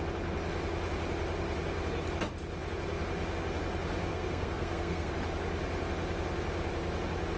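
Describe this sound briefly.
Sawmill machinery running steadily, with no cutting.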